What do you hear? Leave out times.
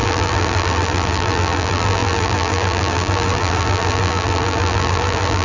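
Crickets trilling steadily on one high note.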